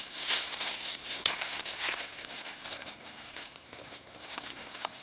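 Dry fallen leaves rustling and crunching in irregular short swishes as people move on the forest floor.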